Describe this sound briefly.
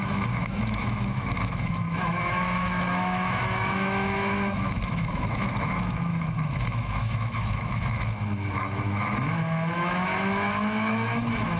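Race car engine heard from inside the stripped cabin, driven hard. Its pitch repeatedly climbs under acceleration and drops back with gear changes and lifting off for corners.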